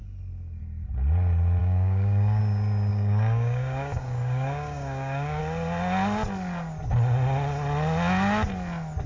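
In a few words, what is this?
car engine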